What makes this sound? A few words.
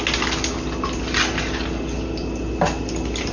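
pouring water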